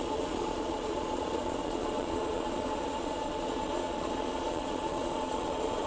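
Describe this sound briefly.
Beka-mak BMSO 320 GLH automatic bandsaw running its blade through a length of wood on an automatic cut: a steady whine with a sawing hiss.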